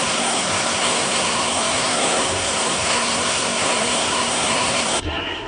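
Factory hall ambience: a steady rushing noise that cuts off suddenly about five seconds in, giving way to a quieter sound with a few steady high tones.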